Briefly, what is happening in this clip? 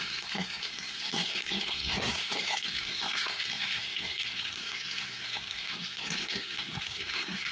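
Egg pieces sizzling faintly in a non-stick frying pan over raised heat, with the soft scrapes and taps of a spatula stirring and turning them, a couple of louder taps along the way.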